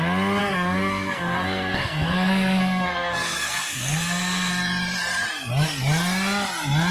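Two-stroke chainsaw running at high revs while cutting eucalyptus timber. Its pitch sags briefly about six times and climbs back each time, as under the load of the cut.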